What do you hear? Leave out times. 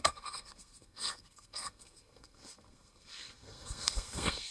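Scratchy handling noise from a handheld camera being moved with its lens covered, fingers and fabric rubbing near the microphone.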